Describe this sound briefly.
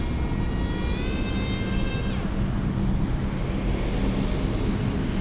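Wind buffeting the microphone in a steady low rumble.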